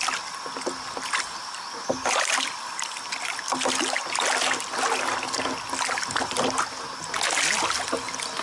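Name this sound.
kayak paddle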